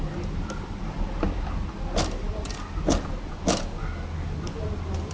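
A few sharp clicks and taps from inside a goldfinch's wire cage, four of them close together in the middle, over a low steady hum.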